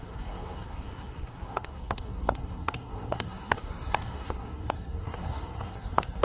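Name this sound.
footsteps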